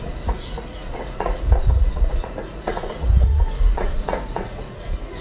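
Wire whisk beating a thick mustard cream sauce in a nonstick frying pan, its wires scraping and clicking irregularly against the pan. A few dull knocks come in between, the loudest about three seconds in.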